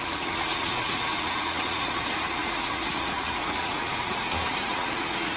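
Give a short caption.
Electric blower fan of a Gemmy airblown inflatable running steadily, a constant whirring hum with a faint steady tone, as the nylon figure fills with air.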